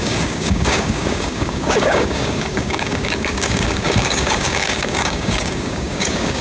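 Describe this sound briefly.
Handling sounds.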